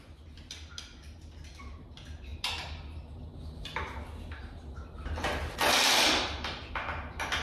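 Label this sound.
power driver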